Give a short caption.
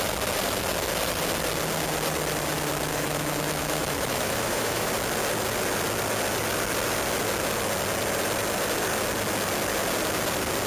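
Twin electric motors and propellers of an RC model plane heard from a camera on board, a loud steady drone over rushing air.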